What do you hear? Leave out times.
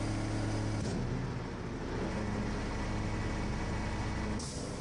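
A refuse truck's diesel engine idling steadily.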